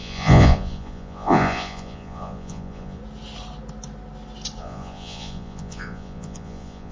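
Computer mouse buttons and keyboard keys clicking, a scattering of sharp single clicks near the microphone. Two short loud rushing noises open it, the first about half a second in and the loudest, the second a second later.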